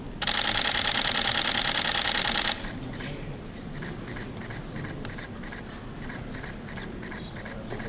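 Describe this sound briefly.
Press photographers' camera shutters firing in rapid bursts.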